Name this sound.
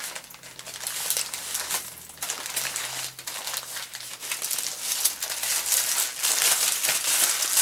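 paper bag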